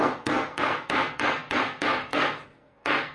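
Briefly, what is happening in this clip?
Small hammer tapping a fixing pin back into its hole in the hardwood block of an automaton's mechanism.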